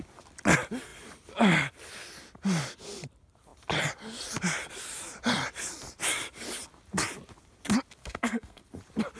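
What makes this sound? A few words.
human breathing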